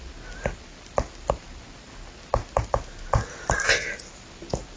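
Stylus tapping and clicking on a phone touchscreen while handwriting: about nine faint, sharp taps at an uneven pace, bunched most closely between two and four seconds in.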